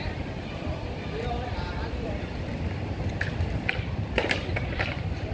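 Inline skate wheels rolling over stone paving tiles with a low rumble, with a few sharp clacks of the skates on the ground about three to four seconds in. Faint voices in the background.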